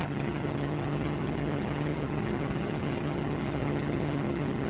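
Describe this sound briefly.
Belt-driven Frick circular sawmill running with a steady low drone.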